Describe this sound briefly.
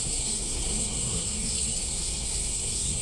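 A steady, high-pitched insect chorus drones throughout, shifting slightly in pitch a few times, over a low rumble.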